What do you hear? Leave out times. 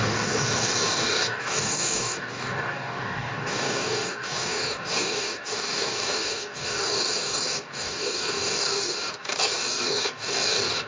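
Turning tool cutting into a large wooden cylinder spinning on a lathe: a continuous scraping hiss as shavings peel off, broken by many brief gaps where the tool lifts off the wood.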